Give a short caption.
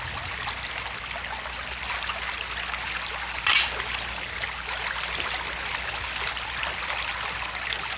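Shallow stream running steadily over a stony bed.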